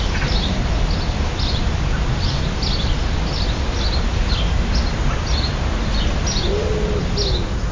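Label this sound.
bird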